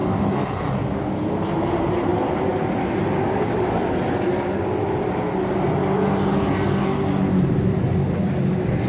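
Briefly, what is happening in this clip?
Pack of short-track race trucks running hard around the oval, their engines a steady loud drone. The pitch rises and falls as trucks sweep past one after another, several times.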